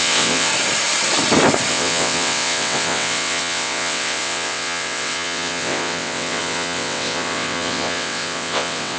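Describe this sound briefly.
Narrow-gauge 1940s superheated 0-4-0T tank steam locomotive moving slowly with its coaches, steam hissing from around the cylinders.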